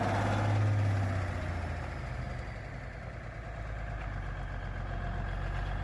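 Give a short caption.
Kenworth K100E cabover's Cummins Big Cam IV diesel running.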